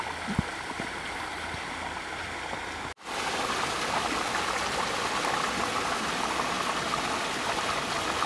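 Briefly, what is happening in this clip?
Small waterfall cascading down a rocky chute.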